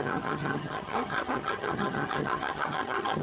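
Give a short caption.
Hand file scraping back and forth in quick strokes across the edge of an oak board, shaping the strop's handle.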